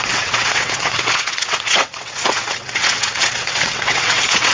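Clear plastic bubble wrap crinkling and crackling as it is unwrapped by hand from a pen, with a few sharp crackles.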